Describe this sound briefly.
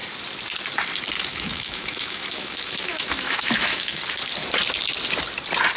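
Small mountain stream trickling and splashing over rocks, a steady hiss of running water with many small ticks and clicks throughout.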